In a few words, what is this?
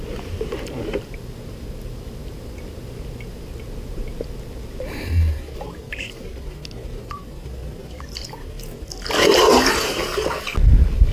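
water splashing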